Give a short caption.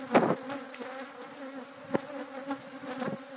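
Honeybees buzzing in a steady swarm around their hive, with single bees flying close past the microphone several times, each a brief loud swell of buzzing. It is a colony the beekeeper calls very aggressive.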